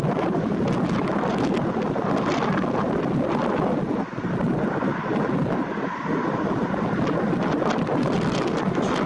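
Wind buffeting the microphone: a loud, steady noise that dips briefly about four seconds in.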